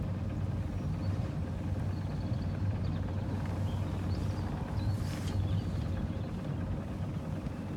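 Sailing yacht's engine running steadily, a low even hum, as the boat motors slowly through calm water.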